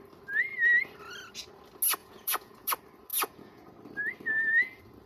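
Lutino cockatiel whistling two short phrases, each rising and then wavering. Between them come four sharp clicks.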